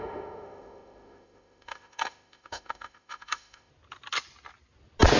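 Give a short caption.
A .308 M14-type semi-automatic rifle.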